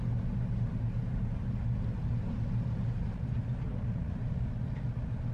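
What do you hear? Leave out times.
Steady low hum.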